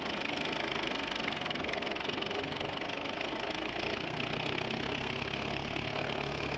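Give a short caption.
Fordson Major tractor engine running steadily as the tractor drives through snow.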